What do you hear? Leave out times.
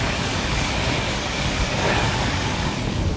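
Heavy rain in a windstorm: a loud, steady rush of rain and gusting wind.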